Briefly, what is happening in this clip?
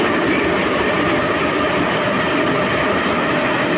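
Inside a running 81-541 metro car: a steady rumble of the wheels and running gear with a constant whine over it, and now and then a clack of the wheels over rail joints.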